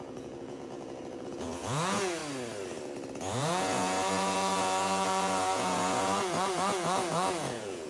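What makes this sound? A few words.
chainsaw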